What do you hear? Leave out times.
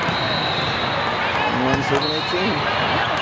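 Echoing din of a large hall full of volleyball games: ball hits and bounces, short squeaks and overlapping voices.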